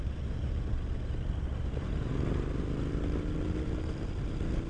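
Royal Enfield Interceptor 650's parallel-twin engine running under way through short slip-on exhausts, heard against heavy low wind rumble on the microphone. The engine note climbs a little from about halfway in as the bike picks up speed.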